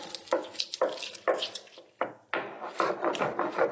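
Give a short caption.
Green and dried chillies being ground into paste by hand on a shil-nora, a stone slab and grinding stone.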